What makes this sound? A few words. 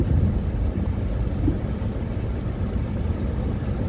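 waterfall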